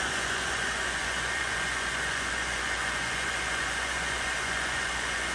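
Anycubic Kobra 2 Max 3D printer running with its replacement Noctua 92 mm base fan, a soft, steady hiss: very quiet, the result of swapping out the loud stock fan.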